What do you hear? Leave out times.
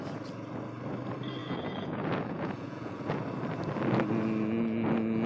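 TVS Apache RTR 160's single-cylinder engine running as the motorcycle pulls away and picks up speed, with wind and road noise growing louder.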